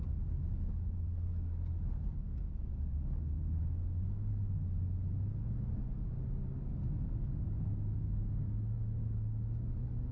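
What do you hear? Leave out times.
Subaru Forester SJG's engine driven hard through a rally sprint stage on ice. The revs keep rising and falling.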